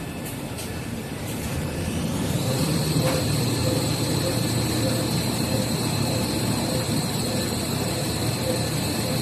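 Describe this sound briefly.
A 1350 mm gluing-lamination toilet paper machine running with a steady high whine and hum.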